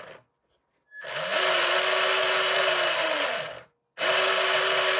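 Small RC boat's electric motor and plastic propeller run up out of the water on a 2S LiPo, about twice its stock voltage: a loud whirring whine. A short run dies away about half a second in, then come two full-throttle runs of two to three seconds each, the pitch climbing quickly, holding steady, then falling as the motor spins down.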